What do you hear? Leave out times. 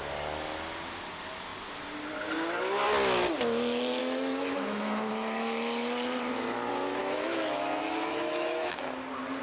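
Ford Focus RS's turbocharged 2.3-litre four-cylinder engine being driven hard through the gears, its pitch climbing in each gear and dropping back at every upshift, again and again.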